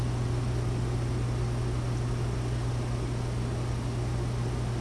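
Steady low machine hum under an even hiss.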